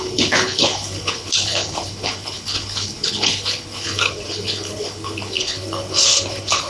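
Close-miked eating sounds: fingers mixing rice on a plate and a mouth chewing with small wet smacks and clicks, scattered irregularly, over a faint steady low hum.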